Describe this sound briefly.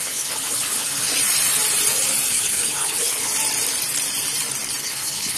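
Oats-and-vegetable chilla batter sizzling in hot oil on a non-stick pan as it is poured in and spread out with a ladle: a steady frying hiss.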